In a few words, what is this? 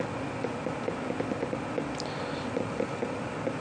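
finger tapping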